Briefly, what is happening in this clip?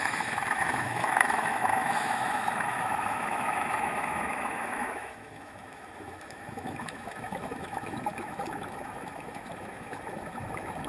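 Underwater ambience picked up through a camera's underwater housing: a scuba diver's regulator breathing.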